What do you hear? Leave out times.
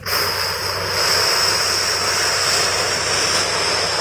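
Steady, hissing, wind-like whoosh standing for the tornado.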